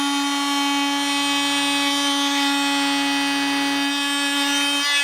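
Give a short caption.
Rockwell SoniCrafter oscillating multi-tool cutting through dash plastic.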